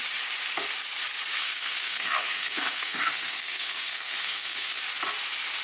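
Sliced chorizo and diced garlic sizzling in olive oil and the sausage's own rendered fat in a frying pan, with a slotted spatula scraping and turning the slices now and then.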